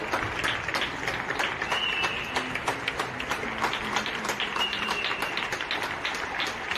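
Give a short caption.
Many people clapping from the balconies of surrounding apartment blocks: dense, steady applause.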